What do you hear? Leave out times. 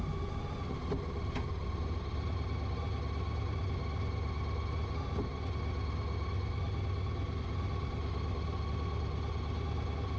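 Honda ST1300 Pan European's V4 engine running steadily while riding, over a heavy low rumble. Its pitch sags slightly.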